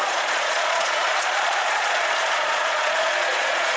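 Large football crowd cheering and applauding, a loud, steady wall of noise from the stands.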